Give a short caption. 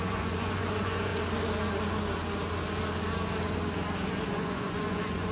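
Many honeybees buzzing as they fly in and out at a hive entrance, a steady hum of wings.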